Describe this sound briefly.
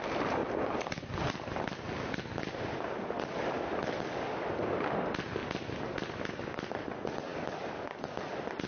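Magnum Backfire Rudebox, a 100-shot compound firework cake, firing: launch shots and bursts in quick succession with stretches of crackling.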